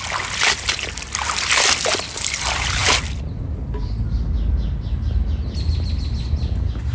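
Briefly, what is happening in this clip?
A bunch of fresh herbs being washed in a basin of water.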